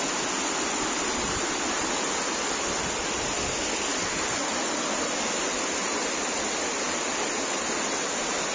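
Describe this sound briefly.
Steady rush of splashing water from illuminated garden fountain jets.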